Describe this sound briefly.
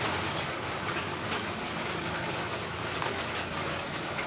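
Metal ladle stirring and lifting simmering coconut milk in a metal wok over a gas stove, with a few faint scrapes and splashes, against a steady roaring hiss and a low hum.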